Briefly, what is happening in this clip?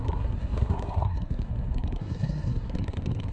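Suzuki V-Strom 1050XT V-twin motorcycle riding on a rough dirt track: the engine runs steadily under heavy low wind rush on the camera microphone.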